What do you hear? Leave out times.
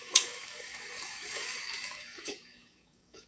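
Crab leg shells being cracked and snapped apart by hand: a few short, sharp snaps and crunches.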